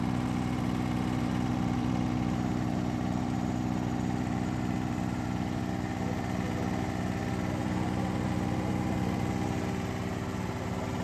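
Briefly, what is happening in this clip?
Portable milking machine running steadily: a small single-cylinder petrol engine driving the vacuum pump, giving a continuous, even engine drone.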